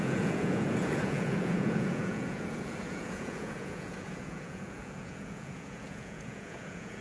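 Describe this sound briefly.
Freight train's covered wagons rolling past close by, the wheels running on the rails in a loud steady rumble that fades away gradually as the train moves off.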